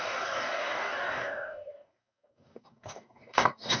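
Hair dryer blowing steadily to dry fresh acrylic paint, switched off about one and a half seconds in and winding down. A few light clicks and knocks of handling follow near the end.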